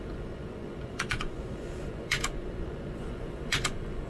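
Computer keyboard keys clicking faintly in three small groups about a second apart, with quiet room tone between.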